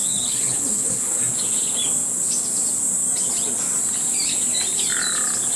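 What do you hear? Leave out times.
Steady, high-pitched chorus of insects.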